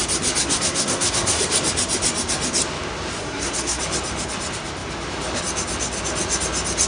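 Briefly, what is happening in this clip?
Crayon scratching on paper in quick, rhythmic back-and-forth strokes as an area is coloured in, faint.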